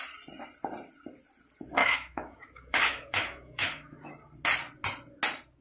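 A steel spoon scraping and knocking against a metal kadai to empty it. A few soft scrapes come first, then about nine sharp metal clinks, roughly two a second.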